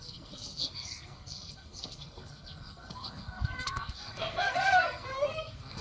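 Chicken calling, with fainter calls from about three seconds in and a louder drawn-out call about four and a half to five and a half seconds in.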